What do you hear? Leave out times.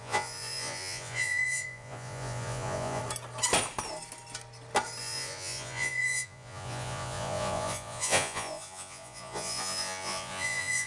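An impact fatigue drop test machine running its cycles, about 12.7 drops a minute, over a steady electric-motor hum.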